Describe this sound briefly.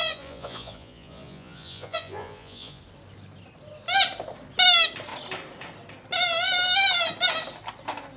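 Dobermann puppies yelping and squealing in play: a series of short, high, wavering cries.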